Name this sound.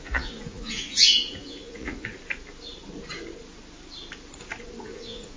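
bird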